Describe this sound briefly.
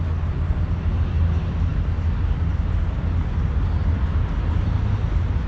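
Steady low outdoor rumble, even in level throughout.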